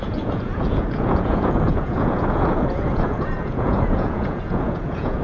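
Moving-bicycle noise amid a large group of cyclists: wind buffeting the microphone and tyres on the road surface, with faint voices of other riders.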